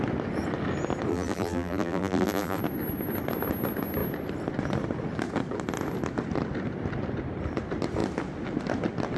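Fireworks display going off in a dense, continuous run of overlapping bangs and crackles, easing off slightly near the end.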